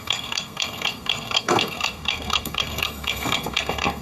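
A mechanical clock ticking steadily, about four ticks a second. About two seconds in there is a single sharper click.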